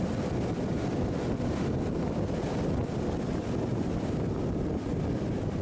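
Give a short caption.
Wind rushing and buffeting over the microphone of a motorcycle-mounted action camera at riding speed, with the steady hum of a Yamaha Tracer 900's three-cylinder engine underneath.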